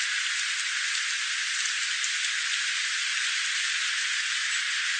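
Steady outdoor background hiss with the low end filtered out, with scattered faint ticks and one sharper tick near the end.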